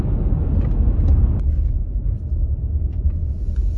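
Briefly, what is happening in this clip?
Road and tyre noise inside a moving car's cabin, a steady low rumble.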